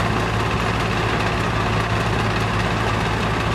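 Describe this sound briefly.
Heavy machinery engine running steadily, an even hum that does not change.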